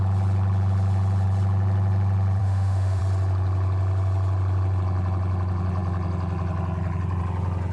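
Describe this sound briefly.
Dodge Challenger R/T's 6.4-litre HEMI V8 running loudly and steadily at idle, a deep even exhaust note with no revving.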